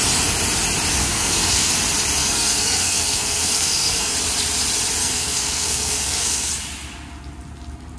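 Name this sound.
car wash spray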